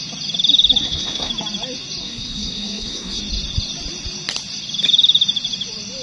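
Night insects, crickets, trilling steadily in a high, rapidly pulsing buzz that swells louder twice, about a second in and again near the end. A single sharp click comes about halfway through.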